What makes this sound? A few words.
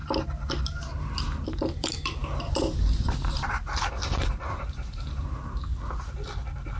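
pencil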